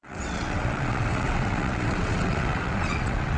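Steady outdoor background noise: a heavy, fluttering low rumble under an even hiss.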